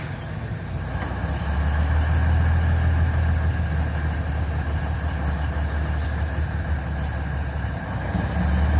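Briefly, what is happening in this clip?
Alishan Forest Railway DL-40 diesel locomotive's engine starting.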